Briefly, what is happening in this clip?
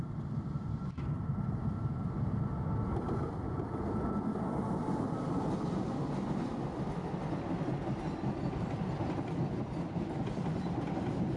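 Passenger train hauled by a CC 206 diesel-electric locomotive passing close by.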